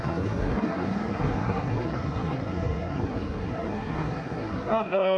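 Whitewater rapid rushing loudly around a raft, with wind buffeting the microphone. About five seconds in, a person lets out one long held shout.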